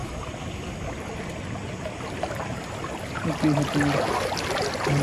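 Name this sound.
water splashing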